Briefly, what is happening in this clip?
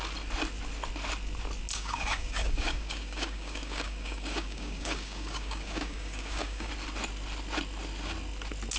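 Humidifier freezer frost being chewed and crunched close to the microphone.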